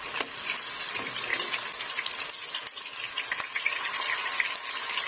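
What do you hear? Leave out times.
Strips of cured meat frying in hot oil in a nonstick pan: a steady, dense crackling sizzle.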